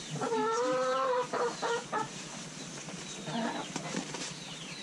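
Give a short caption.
Hens clucking and calling.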